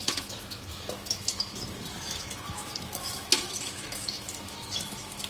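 Thick kadhi being ladled into a glass bowl, faintly pouring and dripping, with a couple of small clicks of the ladle.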